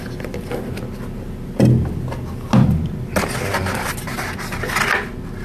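Cardboard box and molded paper-pulp insert being handled: two knocks about a second apart, then scraping and rustling that ends in a sharp tap.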